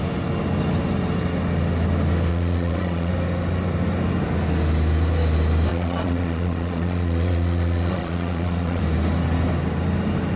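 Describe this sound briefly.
Komatsu PC210 hydraulic excavator's diesel engine running steadily under working load, swelling a little as the machine digs and moves its boom and bucket.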